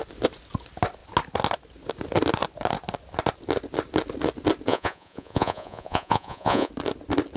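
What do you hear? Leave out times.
Close-up crunching and chewing of dry white chalk.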